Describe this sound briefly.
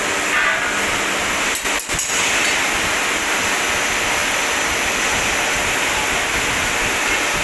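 A steady, loud rushing noise runs throughout, with a few brief metal clinks and knocks as steel tiller blades are handled and fitted onto a rotary tiller's rotor shaft.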